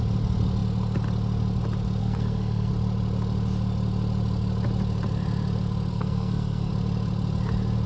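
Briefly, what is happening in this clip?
Steady low hum of an engine idling, with a few faint ticks. The pitch stays constant and there is no cranking.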